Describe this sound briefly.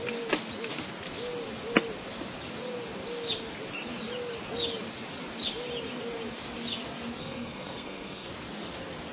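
Outdoor birdsong.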